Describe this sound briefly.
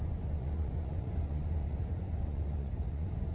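Steady low engine drone and road noise inside the cab of a truck cruising on a motorway.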